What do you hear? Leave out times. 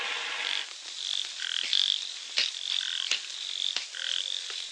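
Night ambience of frogs calling.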